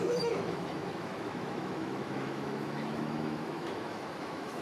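Classic high-floor Duewag-design tram standing at a stop, giving a steady low hum, with a brief burst of voices about a third of a second in.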